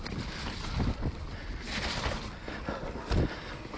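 Wind buffeting the microphone and tyres rolling over a dirt trail as a full-suspension mountain bike is ridden downhill, with frequent knocks and rattles from the bike over bumps. A heavier low thump comes a little over three seconds in.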